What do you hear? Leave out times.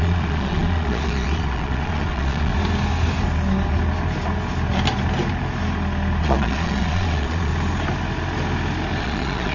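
Heavy diesel machinery engine running at a steady speed.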